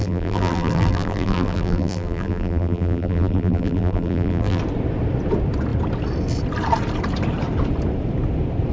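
Water lapping and splashing against the hull of a small boat on open sea, over a steady low wash of noise, with a few short sharp slaps scattered through.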